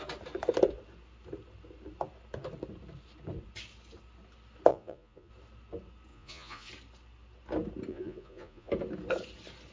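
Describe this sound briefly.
Hand-washing dishes in a sink of soapy water: plastic cups and bowls and a knife knocking and clinking against each other and the sink, with water sloshing and splashing in short spells.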